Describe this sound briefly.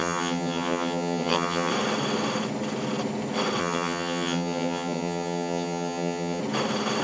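Atlas 10-inch metal lathe running with a steady hum while a lathe tool turns the nose taper on a 3C collet blank.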